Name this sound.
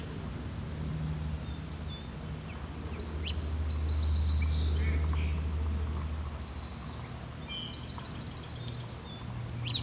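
engine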